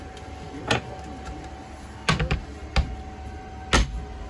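Wooden refrigerator doors in a boat's galley being shut, their chrome latches knocking closed: four sharp knocks a second or so apart over a faint steady tone.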